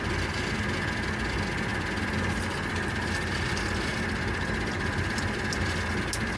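Steady hum of a 3D printer's cooling fans running, with two faint plastic clicks near the end as a freshly printed print-in-place cable chain is flexed loose.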